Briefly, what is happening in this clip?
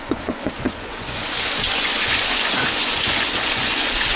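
Sliced fresh mushrooms dropped into hot oil in a kazan, sizzling loudly and steadily.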